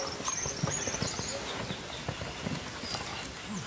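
Hooves of a young Lusitano horse thudding on a sand arena at a trot, in an uneven run of soft beats. Quick runs of bird chirps sound over them in the first second and a half.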